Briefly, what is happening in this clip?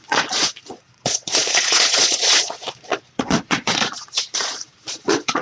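Packaging being handled by hand: crinkling and tearing in repeated rushes.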